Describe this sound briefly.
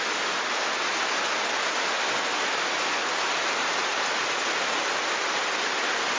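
Heavy tropical downpour, an even, steady hiss of rain that grows slightly louder.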